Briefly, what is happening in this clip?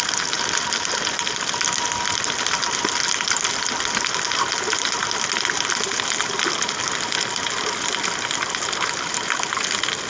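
Underwater reef ambience picked up by a waterproof compact camera: a steady crackling hiss, made up mostly of higher sounds, with many scattered sharp clicks, and a faint steady whine in places.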